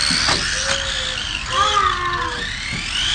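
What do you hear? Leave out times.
Electric drive motor of a nitroRC MicroX 1/24 scale RC monster truck whining as it is driven, the pitch rising and falling several times with the throttle.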